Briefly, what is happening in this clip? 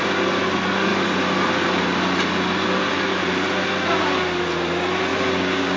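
Tigercat 870C feller buncher's diesel engine running under load, its pitch shifting as the machine works.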